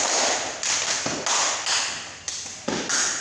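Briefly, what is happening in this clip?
A group performing body percussion in unison.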